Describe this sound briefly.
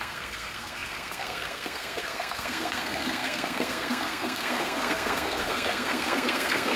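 Garden fountain water jets splashing and trickling steadily.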